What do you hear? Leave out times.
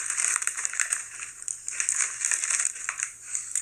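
Crunching of Sun Chips being chewed, a run of crisp crackles.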